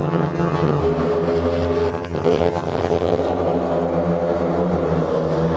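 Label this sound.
speedway motorcycle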